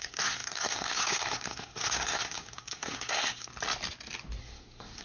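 Foil wrapper of a trading-card pack crinkling and tearing as it is ripped open by hand, in several bursts that tail off near the end.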